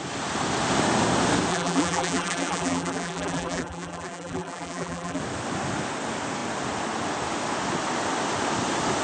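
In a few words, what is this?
ocean waves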